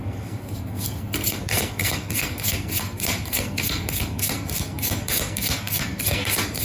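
A deck of tarot cards shuffled by hand: a quiet start, then a quick, irregular run of soft card flicks and clicks from about one and a half seconds in.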